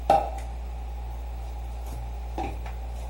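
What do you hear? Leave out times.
Metal pots and dishes knocking together as they are handled at a kitchen sink.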